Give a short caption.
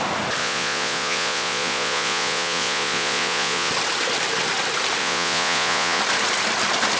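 Stream water rushing and splashing over rocks, a steady rush that jumps abruptly in loudness between shots.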